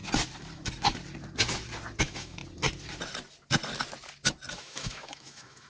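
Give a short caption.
Narrow-bladed hand hoe chopping into dry, root-filled forest soil to dig out a wild potato tuber.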